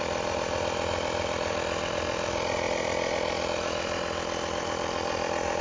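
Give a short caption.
Bergmann 2-in-1 car vacuum cleaner running as a 12-volt tyre inflator, its compressor humming steadily as it pumps air into a car tyre. It is heard from inside the car's cabin.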